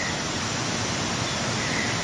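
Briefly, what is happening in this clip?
Tropical rainforest ambience.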